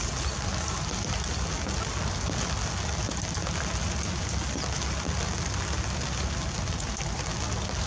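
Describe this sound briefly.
Light rain.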